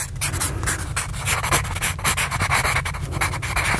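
Pencil writing on paper: quick scratchy strokes, with a few longer drawn-out strokes in the second half.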